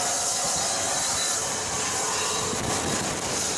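Steady loud steam hiss from the Southern Railway rebuilt West Country class Pacific steam locomotive No. 34046 'Braunton' standing at the platform, easing off slightly near the end.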